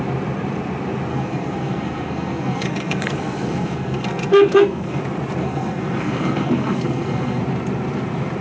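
Two short blasts of a vehicle horn about four and a half seconds in, over a steady background of road traffic noise.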